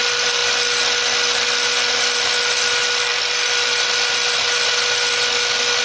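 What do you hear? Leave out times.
Electric angle grinder running at steady speed and grinding a steel sawmill bandsaw blade: a steady motor whine over the hiss of the disc on the steel. The blade is being cleaned up before it is welded.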